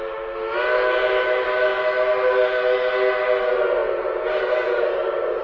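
A multi-chime steam locomotive whistle blowing one long blast, several notes sounding together as a chord with hiss over them. The chord lifts slightly in pitch about half a second in, and the hiss swells again about four seconds in.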